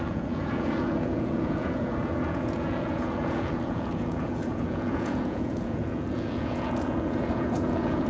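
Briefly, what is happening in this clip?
Loud, steady drone of an airplane's engines flying overhead, a continuous hum with a slowly shifting whoosh.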